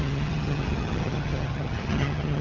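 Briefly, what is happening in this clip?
Road traffic on a city street: vehicles passing.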